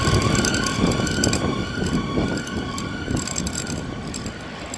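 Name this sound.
siren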